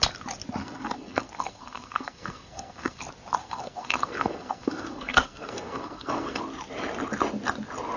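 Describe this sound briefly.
Close-up chewing of a mouthful of honeycomb, with many irregular wet mouth clicks and smacks.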